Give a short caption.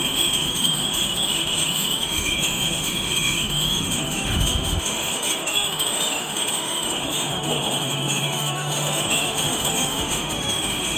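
Dozens of Japanese glass wind chimes (furin) ringing together in the wind: a continuous, dense high tinkling.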